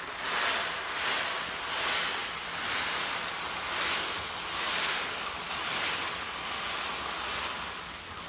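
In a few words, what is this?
chicken feed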